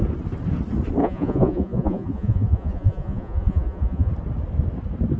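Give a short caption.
Wind buffeting the microphone.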